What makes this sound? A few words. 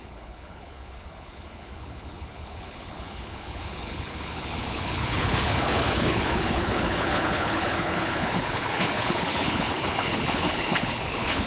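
freight train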